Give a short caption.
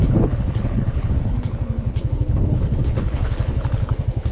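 Motorcycle engine running at low revs, with a steady, even low beat throughout.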